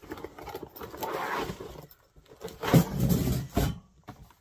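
Unboxing a plastic-wrapped wire folding grill: cardboard and plastic rustling and sliding for about a second, then a louder metallic rattle and thump about three seconds in as the grill is handled and set down.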